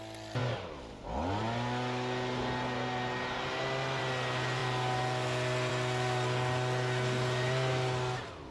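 Case IH combine running while harvesting corn, a steady mechanical drone at an even pitch. Its pitch swoops down and back up about half a second in and again near the end.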